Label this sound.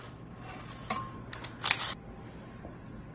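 parchment paper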